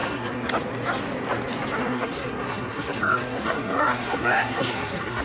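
Day-old Labradoodle puppies squeaking and whimpering while they nurse: many short, high squeaks, each rising or falling in pitch, coming every half second or so.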